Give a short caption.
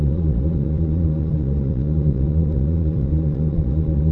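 Cabin noise of an Embraer E195 taxiing: the steady hum of its GE CF34 turbofans at taxi power over a low rumble, with a few steady whining tones.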